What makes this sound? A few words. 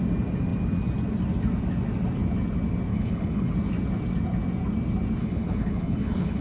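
room tone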